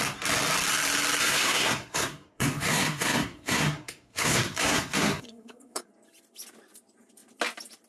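Ryobi cordless drill driving screws into a wooden bench stretcher: one long run, then a string of short bursts as each screw is seated. A different steady noise starts near the end.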